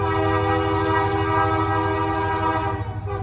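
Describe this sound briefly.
Approaching freight train's locomotive air horn sounding four blasts, long, long, short, long (the grade-crossing signal), its several chime notes sounding together, over the steady low rumble of the diesel locomotive.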